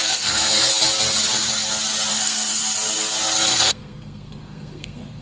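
LM-2000C handheld laser cleaning head stripping the surface coating off a metal plate: a loud, steady buzzing hiss that cuts off suddenly about three and a half seconds in.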